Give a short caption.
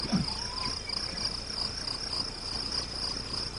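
A high-pitched insect chorus trilling steadily with a fast pulse, typical of crickets.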